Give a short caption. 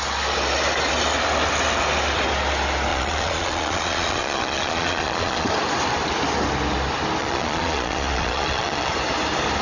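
Caterpillar 312B hydraulic excavator's diesel engine running under digging load, a steady low drone that swells as the boom and bucket work the soil, with a few sharp knocks.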